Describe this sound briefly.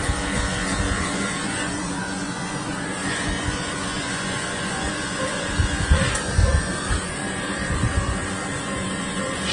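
A cordless electric hair clipper buzzing steadily as it cuts the short back and sides of a man's hair. A few low bumps of handling come and go.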